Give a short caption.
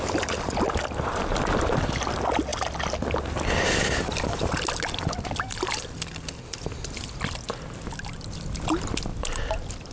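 A freshly caught trout handled on wet, slushy ice at the edge of an ice-fishing hole. Scattered knocks and taps come with brief sloshing and dripping of water.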